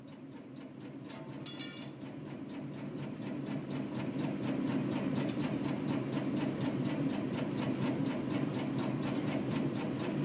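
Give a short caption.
Kuhn air power hammer striking hot steel through a handheld top tool in rapid repeated blows.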